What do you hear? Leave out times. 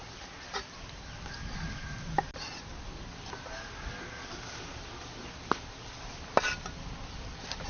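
Meat cleaver chopping raw chicken on a thick wooden chopping block: seven or eight sharp knocks, irregularly spaced.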